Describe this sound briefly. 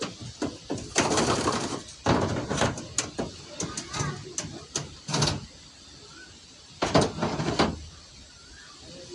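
A ringneck parrot bathing at a shallow water dish.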